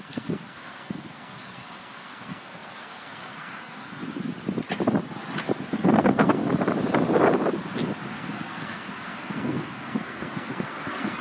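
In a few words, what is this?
wind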